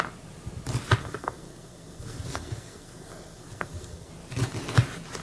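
Kitchen knife slicing and dicing an onion on a thin plastic cutting board: quiet, irregular crisp cuts with light taps of the blade on the board, a handful of strokes with a small cluster near the end.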